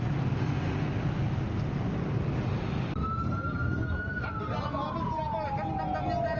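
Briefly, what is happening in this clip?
Busy road traffic: the steady hum of passing cars and motorbikes, with voices in the background.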